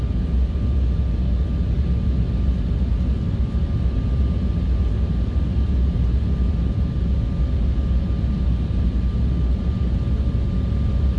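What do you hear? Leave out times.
Steady cabin noise of a jet airliner in flight, heard from a window seat: a deep, even rumble of engines and rushing air with a thin, steady whine over it.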